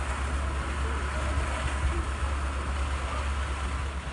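Fire engine running steadily, a constant low drone with an even hiss over it.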